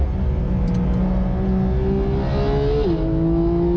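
Porsche 991.2 GT3's naturally aspirated 4.0-litre flat-six heard from inside the cabin under hard acceleration on track. The pitch climbs, drops sharply at an upshift about three seconds in, then climbs again.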